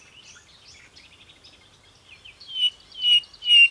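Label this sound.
birds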